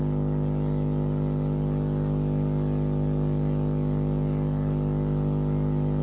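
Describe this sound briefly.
Steady electrical hum: a low drone made of several even, unchanging tones over a faint hiss.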